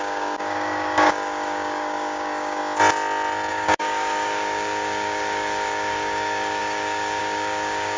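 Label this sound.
air compressor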